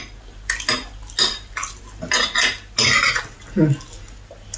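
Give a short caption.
Metal spoon clinking and scraping against a ceramic plate as fried rice is scooped up, in short, irregular clinks with chewing between them.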